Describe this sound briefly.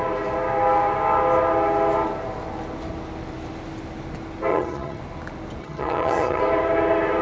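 Locomotive air horn of the CSX SD70MAC leading a southbound freight, sounding for a grade crossing.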